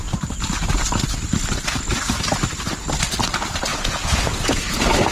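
Horses' hooves clip-clopping over grass and soft ground as a ridden horse and a loose herd move at a trot. The hoofbeats get louder and busier about three seconds in.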